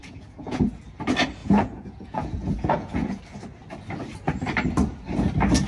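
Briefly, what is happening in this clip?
Wooden planks and offcuts for kindling clattering and knocking together as they are picked out of a wooden cart and stacked in the arms.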